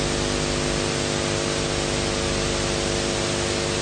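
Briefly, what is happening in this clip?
Steady electrical hum with hiss and no other sound: the background noise of a silent film's transfer, which has no soundtrack.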